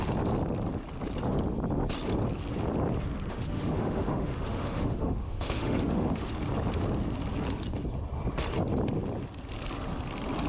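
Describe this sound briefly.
Wind rushing over a GoPro microphone as a mountain bike speeds down a dirt trail, with the tyres rolling over dirt and gravel and the bike knocking and clattering over bumps.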